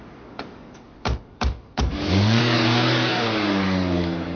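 Car doors slam shut three times in quick succession, then the car's engine comes in loudly and revs, its pitch rising and then easing off as the car moves off.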